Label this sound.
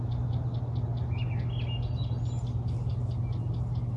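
bird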